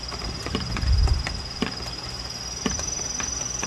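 Rain drops ticking irregularly onto a wet plastic tarp, a few sharp taps a second, under a steady high-pitched insect trill. A low bump comes about a second in.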